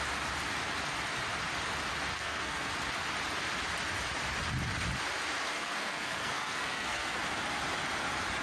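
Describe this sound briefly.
Steady rain falling on plants and a corrugated metal roof, an even dense hiss.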